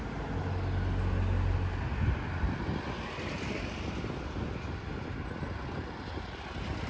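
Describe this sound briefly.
Street traffic.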